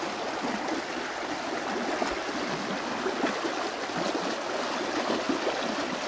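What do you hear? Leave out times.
Spring water rising out of the ground and running over rocks into a shallow stream: a steady babbling rush.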